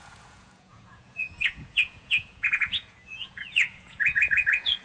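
A songbird singing: sharp chirps and quick runs of three or four rapid notes, starting about one and a half seconds in.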